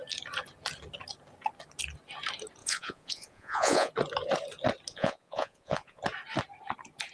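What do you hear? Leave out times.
Close-miked biting and chewing of a crisp, yogurt-filled dahi puri.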